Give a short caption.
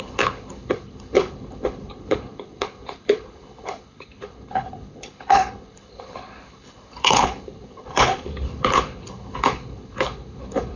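Close-miked biting and chewing of a paste-coated stick of chalk.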